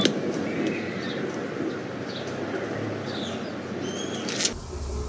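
Outdoor ambience from a TV drama's soundtrack: a steady background hiss with small birds chirping briefly several times. It cuts off suddenly near the end.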